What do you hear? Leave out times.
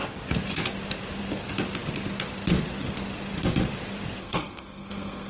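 Lego Technic plastic parts being handled and snapped together.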